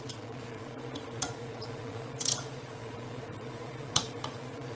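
A handful of faint, scattered clicks from a socket wrench as the bolts on an aluminium motorcycle engine cover are rechecked, over a low steady room hum.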